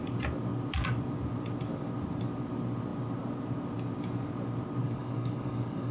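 Scattered clicks of a computer keyboard and mouse, the loudest a quick double click about a second in, over a steady low hum.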